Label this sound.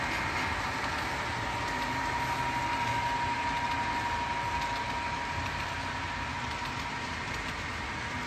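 model train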